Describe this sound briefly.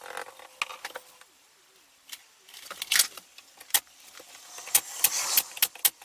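Workbench assembly of a plywood box: many sharp clicks and knocks of wood pieces and tools being handled, with four hissing, spluttering squirts from a squeezed plastic glue bottle.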